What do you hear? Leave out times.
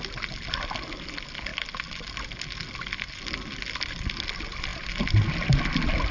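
Water moving around a camera held underwater.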